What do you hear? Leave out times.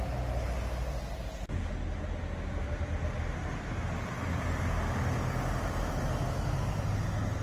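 Diesel engines of heavy tractor-trailer trucks running as the trucks drive toward and past, a deep steady rumble.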